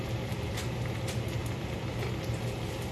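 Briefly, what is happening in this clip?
Vegetables frying in a sauté pan over a gas flame: a steady sizzle over a low hum, with a few sharp pops.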